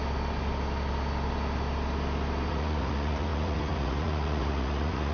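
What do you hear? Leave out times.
Heavy truck's diesel engine running steadily at low speed, a deep even drone.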